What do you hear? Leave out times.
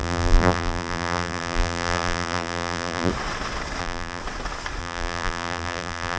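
Wind rushing over the microphone of a camera worn while skiing downhill.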